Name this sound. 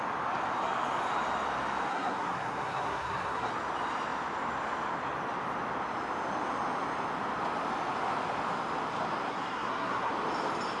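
road traffic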